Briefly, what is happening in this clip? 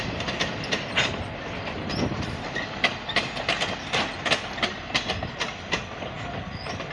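Diesel-hauled passenger train rolling past, with a low rumble and irregular wheel clicks over the rails.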